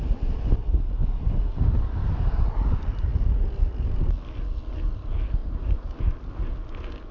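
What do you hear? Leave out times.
Wind buffeting the microphone of a camera on a moving mountain bike, a steady, loud low rumble as the bike rides along.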